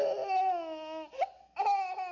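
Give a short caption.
A toddler laughing and squealing in several long, high-pitched, drawn-out cries.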